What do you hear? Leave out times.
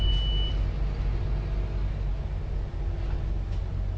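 Cabin noise inside a Scania OmniCity single-deck bus on the move: the engine and running gear give a steady low rumble.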